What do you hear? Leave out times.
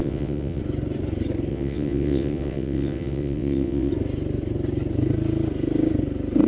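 Honda dirt bike engine running under shifting throttle on a rough dirt trail, with knocks and rattles from the bike over the bumps.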